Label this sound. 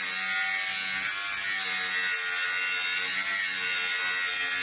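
angle grinder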